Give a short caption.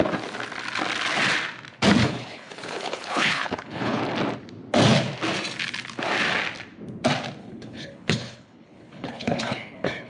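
Feed pellets being scooped from a bin with a metal scoop and poured into a plastic bucket, rattling. There are three long pours.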